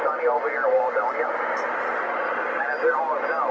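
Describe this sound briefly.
A distant amateur operator's voice received on single sideband through a Kenwood TS-450S transceiver's speaker. The speech is thin and confined to the mid-range, with a steady low hum under it.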